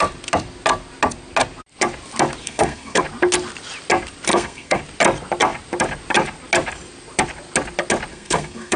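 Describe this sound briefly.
Machete blade chopping into the edge of a wooden plank, hewing it to shape.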